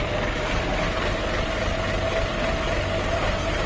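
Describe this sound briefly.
Mitsubishi Fuso Fighter dump truck's diesel engine running steadily with a constant whine while the truck unloads its bed.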